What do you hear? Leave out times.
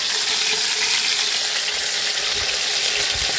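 Pieces of beef steak frying in hot oil with onion in a cazuela, a steady sizzle that shows the oil is well heated, with a couple of light knocks.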